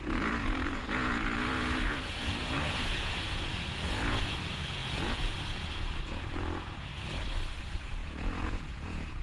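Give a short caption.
Dirt bike engine heard from on board while ridden hard over a rough track, revving up and down with the throttle, with rattles and scrapes from the rough ground.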